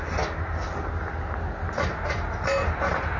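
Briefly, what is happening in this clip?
Steel frame tubing knocking and clanking as a 2-inch VersaTube upright is handled and set into the baseplate: several short knocks.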